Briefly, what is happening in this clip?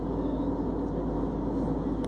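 Steady cabin drone of an Airbus A320 in flight: engine and airflow noise heard inside the cabin, with a constant low hum and no change in level.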